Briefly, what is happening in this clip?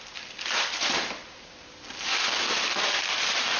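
Green plastic bubble-wrap packing crinkling and rustling as it is handled and pulled out of a cardboard box. It comes in several bouts.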